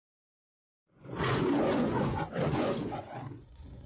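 A lion roaring, two roars in quick succession starting about a second in, the second trailing off.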